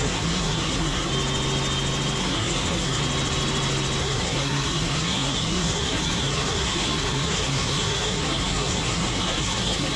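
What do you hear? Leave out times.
Helicopter running steadily: a loud, constant drone of engine and rotors.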